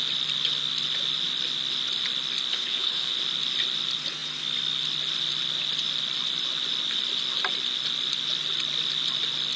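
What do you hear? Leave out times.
Night insect chorus, crickets or similar, keeping up a steady high-pitched trill, with scattered faint ticks over it.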